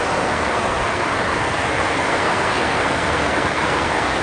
沙崙海灘, New Taipei City - the waves
At the beach, the waves
Zoom H2n MS+XY
Tamsui District, New Taipei City, Taiwan